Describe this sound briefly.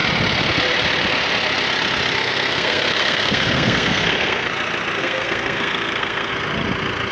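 Diesel engines of a farm tractor and a telehandler running steadily.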